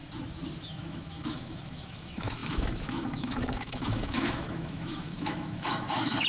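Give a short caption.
Handling noise at a wooden nest box: rustling, scraping and knocks against the wood.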